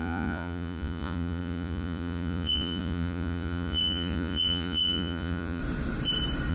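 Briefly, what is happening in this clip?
Haas VF-4 CNC mill's control keypad beeping as keys are pressed: seven short high beeps over the machine's steady running hum.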